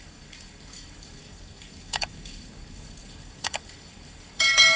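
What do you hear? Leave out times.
Steady rain falling.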